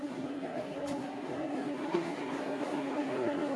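A steady machine hum, one constant mid-pitched tone over a hiss, growing slightly louder.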